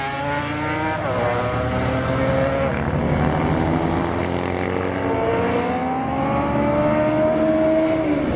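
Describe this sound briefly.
Several racing motorcycles passing one after another, their engines revving up in repeated rising sweeps as they shift through the gears.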